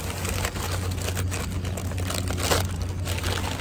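Paper food wrapping crinkling as it is handled, over a steady rumble of wind on the microphone.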